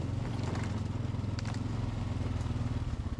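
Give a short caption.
Four-wheeler (ATV) engine running steadily while riding.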